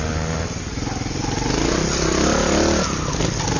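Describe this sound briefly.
Trials motorcycle engines under load on a steep, rough trail, the nearest one close up. The pitch rises and falls repeatedly with bursts of throttle.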